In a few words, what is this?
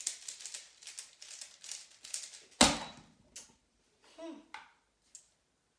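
puzzle cube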